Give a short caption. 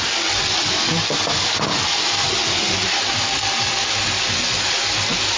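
Chicken and shrimp fajita filling frying with a steady sizzle. A few sharp utensil knocks come through.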